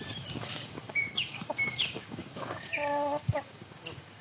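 Rural village ambience: small birds chirping in short high calls throughout, and a chicken calling once, loudly, about three seconds in.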